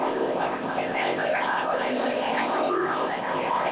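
Several people talking at once: overlapping chatter of a small gathering in a room.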